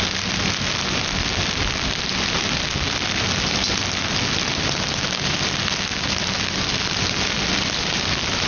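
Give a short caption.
Steady rain falling on wet paving and metal railings, a dense, even hiss that does not let up, with a faint low hum underneath.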